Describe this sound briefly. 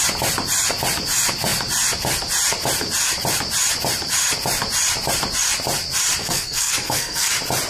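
Foot-operated air pump being stepped on over and over, each stroke pushing a rush of air through its hose into an Intex inflatable pool.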